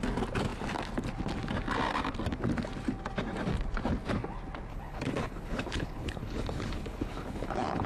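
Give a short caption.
A cardboard box being cut open with a box cutter: the blade scraping through packing tape, with many short knocks and rustles of the cardboard and a few louder tearing scrapes as the tape and flaps give way.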